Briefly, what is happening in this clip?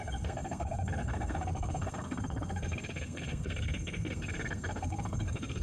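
White-breasted waterhens calling.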